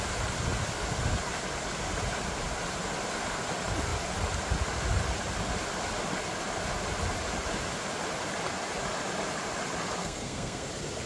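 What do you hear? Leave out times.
Steady outdoor rushing noise with low, uneven rumbling from wind buffeting the microphone.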